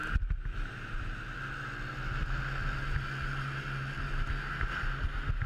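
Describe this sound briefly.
Honda TRX90 mini quad's small four-stroke single-cylinder engine racing, its pitch rising and falling over and over as the throttle is worked through corners and straights, with other quads close by. Heard from a helmet camera.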